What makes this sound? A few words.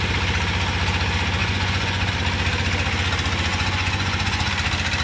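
boat engine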